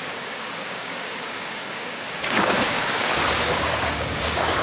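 Small waterfall pouring into a rock pool, a steady rush of water. About halfway through it gives way to louder splashing as a swimmer churns through the pool.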